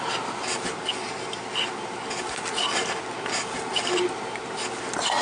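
Small metal screw-in hook being turned by hand into a pilot hole in a wooden joist: faint, irregular scraping of the threads biting into the wood, with a single sharp click about two and a half seconds in.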